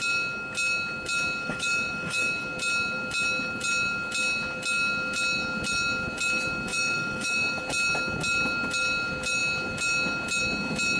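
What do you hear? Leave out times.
Narrow-gauge steam locomotive 99 731 running.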